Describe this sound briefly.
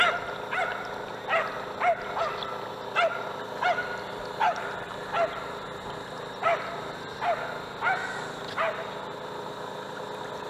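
Steady running of the model lifeboat's motor.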